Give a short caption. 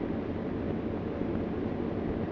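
Army tugboat under way pushing a barge: its engine running steadily under a constant wash of wind and water noise.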